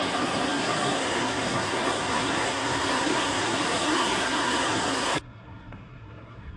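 Handheld gas torch burning steadily with a blue flame, heating a flat metal strip clamped in a vise; the flame noise cuts off suddenly about five and a half seconds in.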